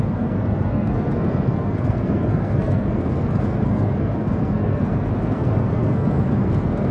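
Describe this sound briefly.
Steady low rumble of airliner cabin noise from the jet engines and air-conditioning, heard inside the passenger cabin.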